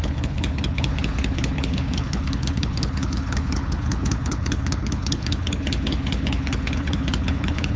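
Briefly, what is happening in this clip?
Motorcycle engine running steadily at an unchanging pitch.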